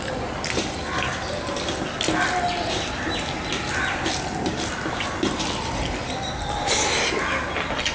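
Eating by hand: fingers mixing and kneading rice and curry on a steel plate, along with chewing, heard as an irregular run of small wet clicks and squelches.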